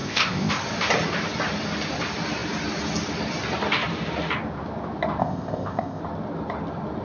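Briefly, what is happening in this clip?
Stir-frying in a nonstick frying pan: a spatula scrapes and knocks against the pan as chopped vegetables and scrambled egg are tossed in hot oil, over a steady sizzle and the low roar of the gas range.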